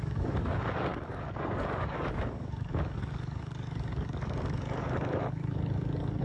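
An engine running steadily, with gusty noise washing over it.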